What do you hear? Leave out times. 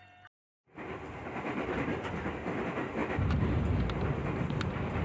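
Loud, steady rushing and rumbling noise of a moving vehicle.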